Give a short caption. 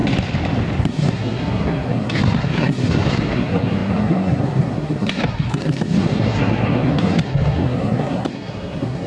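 Aerial fireworks display: a continuous barrage of shell bursts.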